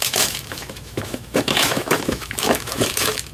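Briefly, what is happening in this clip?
Plastic wrapping crinkling and tearing in irregular bursts of handling, as sealed trading-card boxes are opened.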